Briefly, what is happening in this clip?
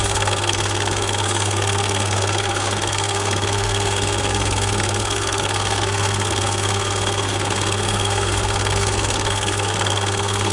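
Steady machine hum over a constant hiss. It runs unchanged and does not follow the trains on screen.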